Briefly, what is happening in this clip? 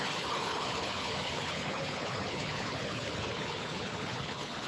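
00 gauge model trains running on the layout: a steady whirr of small motors and the rattle of wheels on the track.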